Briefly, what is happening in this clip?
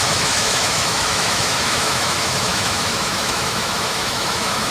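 Model Class 66 locomotive and its coaches running along the track, a steady rushing noise with a faint low motor hum.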